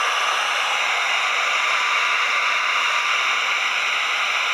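Handheld electric heat gun running, a steady loud airy hiss of its blower, switched off just before the end.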